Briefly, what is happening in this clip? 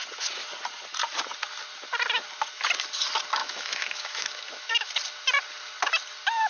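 Cardboard box and foam packing being handled as the box is opened: a busy run of short scrapes, taps and squeaks as cardboard and foam rub and slide against each other.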